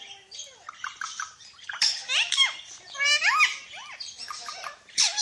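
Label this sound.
parakeet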